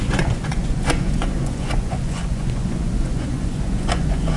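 Kitchen knife cutting through crumbly baked lemon slice bars, its blade clicking against a wooden cutting board in a handful of scattered taps over a low steady hum.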